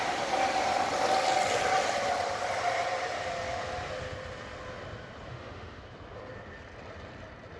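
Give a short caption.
Helsinki commuter electric multiple unit (Stadler FLIRT, class Sm5) approaching and passing at speed.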